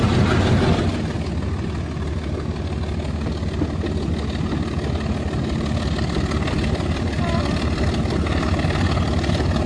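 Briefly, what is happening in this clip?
Class 25 diesel locomotive's Sulzer six-cylinder engine thrashing under load, echoing inside a tunnel, with wheels running on the rails.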